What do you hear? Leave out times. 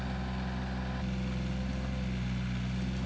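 Compact excavator's diesel engine running steadily while its bucket digs out cattails, a constant low hum.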